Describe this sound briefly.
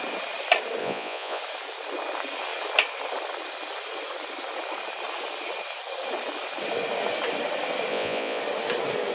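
A gas wok burner runs under a wok of seafood broth at a rolling boil, giving a steady rushing hiss with bubbling.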